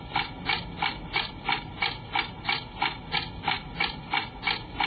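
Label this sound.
clock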